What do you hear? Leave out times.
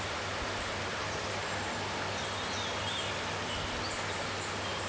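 Steady rush of running water.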